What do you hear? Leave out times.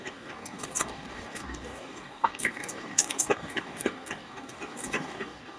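A person chewing a crisp Christmas cookie close to the microphone: irregular sharp crunches and mouth clicks in clusters, with quieter stretches between.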